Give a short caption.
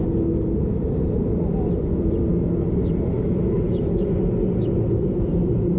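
Steady low rumble of road traffic on an elevated highway, with a constant hum.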